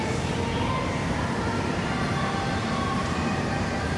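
Steady ambient noise of a large, quiet shopping-mall atrium: an even hum and hiss with a few faint tones in it.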